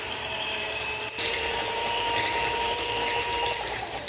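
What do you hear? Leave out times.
Electric hand mixer running, its twin wire beaters whisking a runny batter in a glass bowl.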